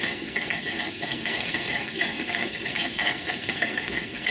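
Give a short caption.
Two small model steam engines, a hypocycloidal engine and a Vulcan beam engine, running on live steam.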